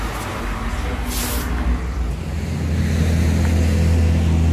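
A road vehicle's engine running close by, its low hum growing louder and steadier about halfway through, with a short hiss of air about one and a half seconds in.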